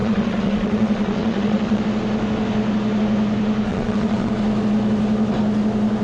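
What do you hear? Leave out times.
Grain-handling machinery running steadily: an even mechanical rush with a strong, constant low hum that does not change.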